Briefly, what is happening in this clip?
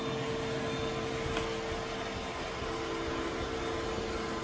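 iRobot Roomba i7 robot vacuum running across a hardwood floor.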